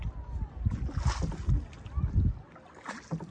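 Wind buffeting the microphone on an open boat moving across a lake, a gusty low rumble that eases off about two and a half seconds in.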